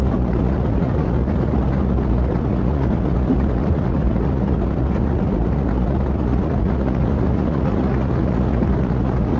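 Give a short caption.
Steady cabin noise of an Airbus A320-family airliner on the runway, heard by the window: jet engine and rumble from the wheels with a constant hiss, neither rising nor falling.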